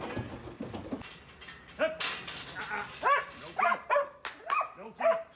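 A dog barking repeatedly, short sharp barks about two a second, starting about two seconds in. Underneath is the clatter of lambs' hooves on a metal livestock trailer ramp.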